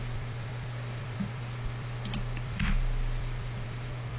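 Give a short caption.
Scattered keystrokes on a computer keyboard.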